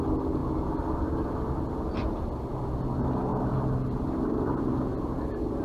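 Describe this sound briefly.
Steady low hum of an engine or motor running nearby, with outdoor background noise.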